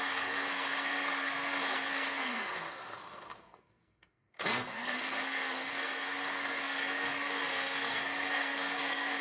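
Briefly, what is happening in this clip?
Electric countertop blender grinding falsa berries with sugar and water. A few clicks come as the lid is pressed on.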